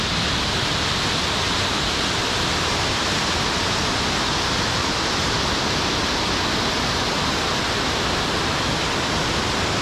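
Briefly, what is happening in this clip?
Steady rush of whitewater rapids close by: a dense, even water noise that does not change.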